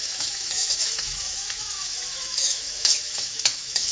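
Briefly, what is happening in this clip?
Chopped onion, garlic, ginger and green chilli with cumin seeds sizzling in hot oil in a kadai while a steel ladle stirs them, lightly browning.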